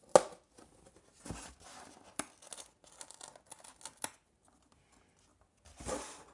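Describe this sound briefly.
Hobby knife cutting slots in paper-faced foam board.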